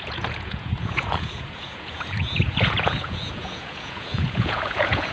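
Shallow river water splashing and sloshing in irregular bursts as someone wades through it, loudest about halfway through and again near the end, with wind buffeting the microphone.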